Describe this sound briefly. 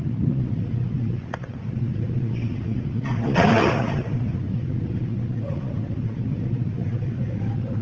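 Steady low electrical hum from a machine in the room.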